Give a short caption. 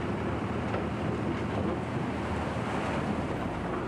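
Heavy diesel engines of a tipper truck and a Cat motor grader running steadily while the truck's raised body tips out its load of soil.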